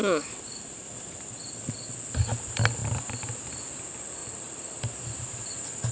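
Insects chirping: a steady high-pitched drone with a second insect chirping regularly about twice a second. Near the start there is a brief falling call, and a few thumps and clicks come through the unshielded mic, loudest about two to two and a half seconds in.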